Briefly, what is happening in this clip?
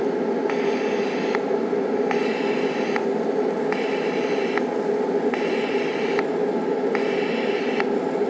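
DC-negative TIG welding arc on thick aluminum under helium.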